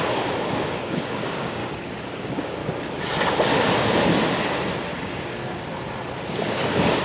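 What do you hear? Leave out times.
Small waves washing in and breaking at the shoreline.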